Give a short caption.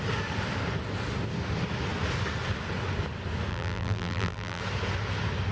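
Canadian Pacific freight train of double-stacked intermodal containers rolling past, a steady loud rumble and clatter of steel wheels on the rails.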